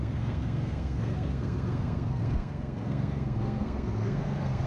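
Tractor engine running steadily and loud, a low engine drone with noise spread across the range.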